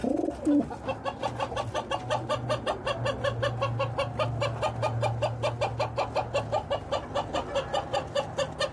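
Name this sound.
bird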